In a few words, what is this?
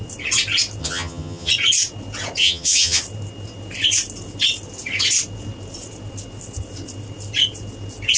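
meat mixture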